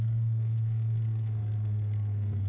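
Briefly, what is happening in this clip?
Fiat Marea Weekend 2.4 20-valve inline-five, with an exhaust diffuser fitted in place of the catalytic converter, heard from inside the cabin while driving.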